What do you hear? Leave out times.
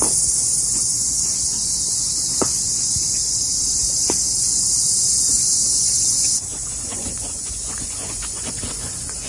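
Steady high-pitched chorus of insects, with a few sharp clicks.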